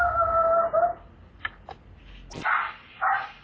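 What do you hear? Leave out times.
A dog barking.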